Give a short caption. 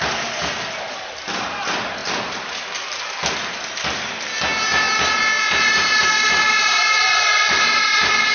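Basketball game sound in an arena: a ball bouncing and a few sharp knocks on the court, with crowd noise.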